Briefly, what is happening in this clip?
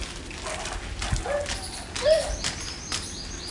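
Garden hose spraying water at low pressure, a steady spattering hiss as the spray hits the plants and the concrete.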